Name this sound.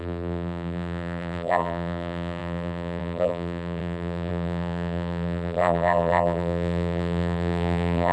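dog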